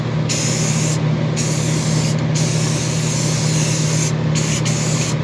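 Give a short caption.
Aerosol spray-paint can hissing in many short bursts.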